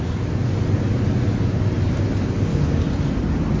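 Dual-action (DA) sander running steadily in the background, a low, even drone.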